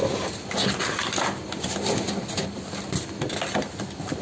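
Paper rustling and crackling as a page of a scrapbooking paper pad is handled and turned over, with a few crisp flicks of the sheet, the sharpest about one and a half seconds in.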